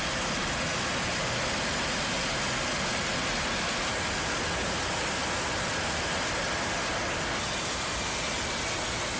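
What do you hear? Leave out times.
Loud, steady roar of a C-17 Globemaster III in flight heard from inside its cargo hold: four Pratt & Whitney F117 turbofan engines and rushing airflow around the paratroop door.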